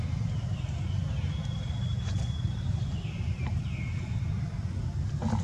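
Low, steady outdoor rumble, with faint high-pitched calls repeating about once a second, each stepping down in pitch, and a few light rustles near the end.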